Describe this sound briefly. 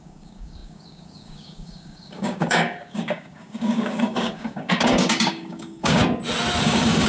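Hand tools and loose sheet-metal panels on a Ford 4600 tractor clanking, knocking and rattling as the panels are taken off, some knocks ringing briefly.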